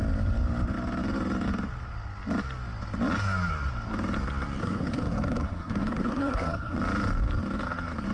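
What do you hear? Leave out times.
Kawasaki KDX220 two-stroke dirt bike engine heard close up while riding, its revs constantly rising and falling as the throttle is worked and gears are changed along the trail.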